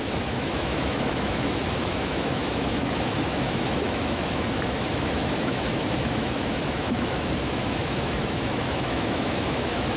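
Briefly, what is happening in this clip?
River rapids: white water rushing over and between boulders, a steady, even rushing noise.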